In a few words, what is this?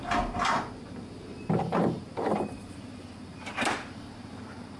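door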